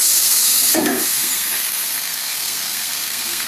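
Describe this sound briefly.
Raw chicken pieces sizzling in hot oil with browned onions in a frying pan.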